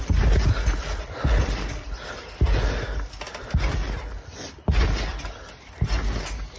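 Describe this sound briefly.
Backyard trampoline mat taking jumpers' landings.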